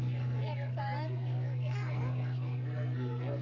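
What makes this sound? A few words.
boat engine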